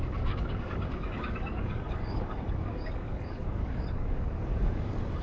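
Birds calling, several short rising calls from about two seconds in, over a steady low rumble.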